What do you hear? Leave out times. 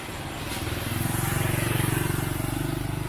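Motorbike and scooter traffic in a narrow street: small engines running close by.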